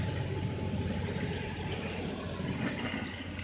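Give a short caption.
A steady low rumble heard from inside a car, made up of the car's engine and a freight train of autorack cars rolling past at a grade crossing.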